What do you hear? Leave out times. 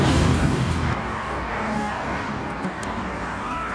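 Street traffic.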